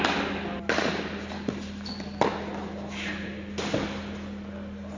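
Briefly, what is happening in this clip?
Sharp knocks and thuds of baseball fielding practice on a concrete floor in a large echoing hall: the ball bouncing and smacking into a glove, and footsteps.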